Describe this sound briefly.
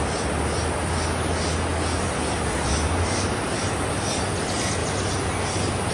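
Outdoor ambience.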